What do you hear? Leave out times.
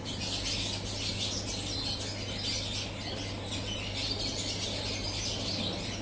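Many small birds chirping continuously in a dense, overlapping chorus, over a steady low hum.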